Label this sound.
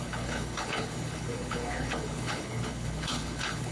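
screwdriver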